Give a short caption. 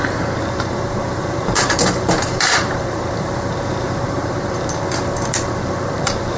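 Metal clicks and clinks of a padlock being taken apart over an aluminium pinning tray, as small parts and tools knock against the lock body and the tray. A scattering of separate sharp clicks.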